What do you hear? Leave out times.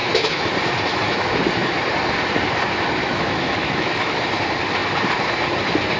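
Passenger train running steadily, heard from inside a carriage: a dense rumble and rush of wheels on rails with occasional sharp clicks over rail joints.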